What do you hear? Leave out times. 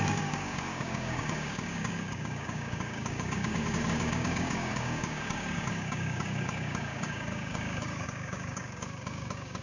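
Vintage Vespa VBB 150's single-cylinder two-stroke engine idling steadily.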